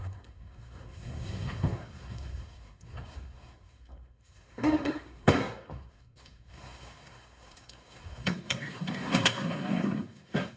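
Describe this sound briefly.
Irregular metal clanks and knocks with rolling and scraping, as a steel trailer axle resting on a floor jack is wheeled out over a concrete floor. Several sharper knocks stand out.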